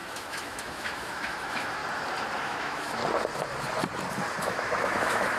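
Knife cutting the rind off a whole pineapple: scraping, crunchy cuts that grow louder and denser in the second half, with a few sharp knocks a little past halfway. A steady background noise runs underneath.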